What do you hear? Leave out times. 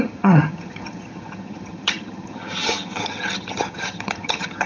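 Close-miked chewing and biting of fried potatoes and pork ribs, with small clicks of a fork against the pan.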